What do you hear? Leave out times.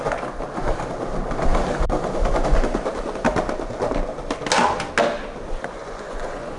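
Skateboard rolling on a smooth hard floor, the wheels making a steady rumble.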